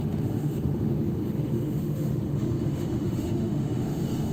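Graphite pencil scratching in short strokes on a white primed drawing board, over a steady low room hum.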